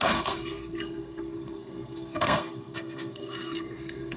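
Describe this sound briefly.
An aluminium foil takeout tray being handled and its foil-lined lid peeled off.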